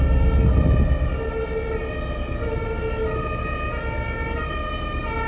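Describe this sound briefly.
Emergency vehicle siren sounding continuously.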